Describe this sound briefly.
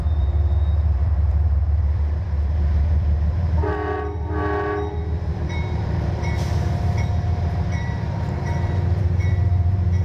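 Passenger trains moving through a station with a heavy, steady rumble.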